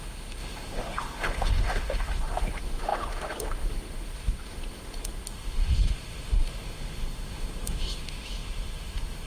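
A spinning reel being wound to retrieve a lure, its handle turning with soft clicks and rattles, over wind rumbling on the microphone. A few short high bird chirps come in around the middle and near the end.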